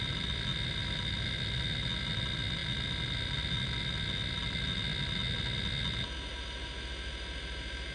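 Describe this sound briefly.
Seagate ST3491A 427MB hard drive running under a seek benchmark: the spindle whines steadily while the heads seek rapidly in a low chatter. The chatter falls in pitch as the seeks lengthen, turns rougher and more even for random seeks.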